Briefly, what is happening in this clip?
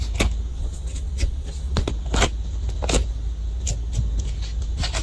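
Sticky slime being pressed into and pulled out of a plastic ice cube tray by fingers: irregular quick clicks, pops and crackles throughout.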